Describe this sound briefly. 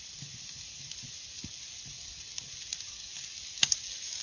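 Meat skewers sizzling over glowing wood embers: a steady hiss with irregular sharp pops and crackles, now and then a louder pop.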